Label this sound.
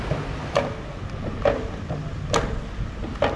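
drum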